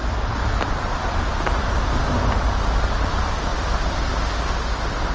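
Wind buffeting the microphone of a camera carried on a run through a snowstorm, a steady deep rumble with a hiss over it, and faint ticks about once a second.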